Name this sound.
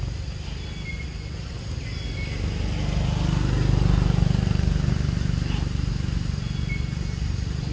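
road traffic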